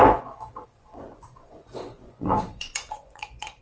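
Kitchen handling sounds of a spoon and ingredient containers: a short knock just after the start, soft scattered handling noises, then a quick run of sharp clicks near the end.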